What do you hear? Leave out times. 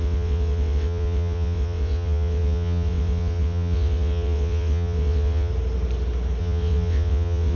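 Forest insects chirring steadily, a continuous high buzz over a steady low hum.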